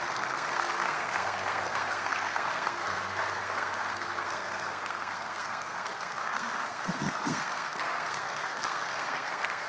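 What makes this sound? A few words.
crowd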